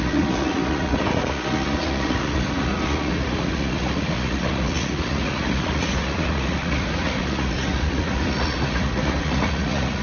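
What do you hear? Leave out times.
Freight train cars, boxcars and covered hoppers, rolling past.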